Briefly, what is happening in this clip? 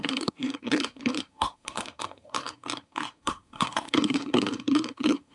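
Close-miked biting and chewing of a lump of white chalk: a dry, gritty crunch of dense rapid crackles in a chewing rhythm, with a sharper snap at each fresh bite several times over.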